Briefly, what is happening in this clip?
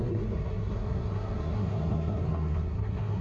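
Honda ST1300 Pan European's V4 engine running under way, its pitch climbing in several long pulls with brief drops between them as it shifts gears, over a heavy steady low rumble.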